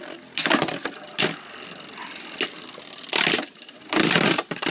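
Two plastic Beyblade spinning tops battling in a plastic stadium: a string of sharp clacks and short rattles as they hit each other and the stadium wall, with a faint high whir from the spinning tops between hits.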